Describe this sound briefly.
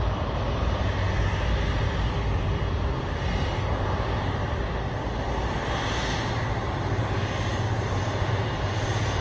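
Airbus Voyager KC3's twin Rolls-Royce Trent 700 turbofans running at taxi power: a steady jet rumble and whine that grows gradually louder as the aircraft taxis closer and turns onto the runway.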